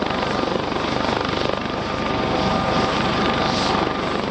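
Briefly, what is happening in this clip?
U.S. Coast Guard MH-65 Dolphin helicopter landing: rotor running and turbines whining steadily as it hovers low in its own dust and settles onto the ground.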